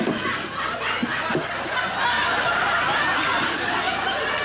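Studio audience laughing steadily, with the performers' own stifled laughs mixed in.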